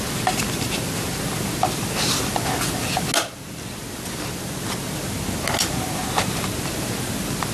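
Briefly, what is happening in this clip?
Small clicks and taps of a Canon EOS 600D DSLR body being handled, its buttons pressed and its body knocked by fingers.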